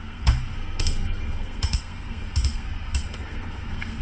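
Scattered clicks of a computer mouse and keyboard, about seven sharp clicks at irregular intervals, over a steady low hum.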